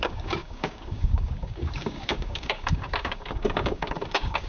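A run of irregular sharp clicks and knocks over a low rumble.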